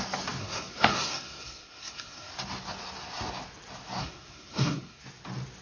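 A paperback book being picked up and its paper pages flipped through by hand: a run of rustles and swishes, the louder ones near the start, about half a second in and about four and a half seconds in.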